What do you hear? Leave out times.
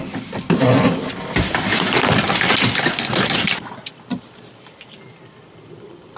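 Clicks, knocks and rattles inside a tractor cab as someone gets in and handles the door and fittings, thinning to a few single ticks.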